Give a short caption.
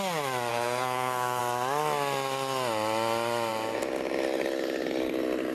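Chainsaw cutting through maple wood, its engine note sagging under load and picking back up over and over as the chain bites and frees.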